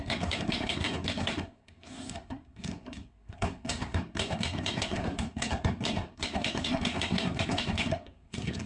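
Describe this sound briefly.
Remington Rand Streamlined Model 5 manual portable typewriter being typed on: three runs of rapid key strikes, one per line.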